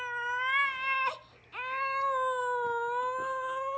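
A baby giving two long, drawn-out wailing cries at a fairly steady pitch. There is a short break between them a little over a second in.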